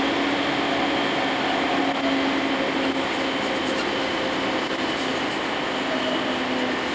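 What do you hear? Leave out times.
Running noise inside a JR East E231-series electric commuter train's motor car: a steady traction-motor whine over the continuous rumble of wheels on rail.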